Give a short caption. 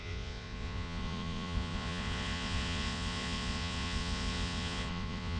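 Hot air rework station blowing over a laptop motherboard to lift off small ceramic capacitors suspected of shorting to ground.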